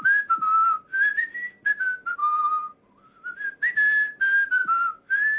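A man whistling a cheerful, wandering tune of short notes that step up and down, with a brief break near the middle. He whistles on both the in-breath and the out-breath.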